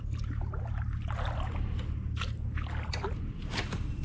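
Shallow seawater sloshing and splashing in irregular spurts, with a few sharp splashes, as a person wades. A steady low rumble runs underneath.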